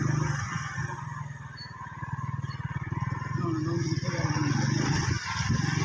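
Livestock lowing, deep moos, over a steady low rumble.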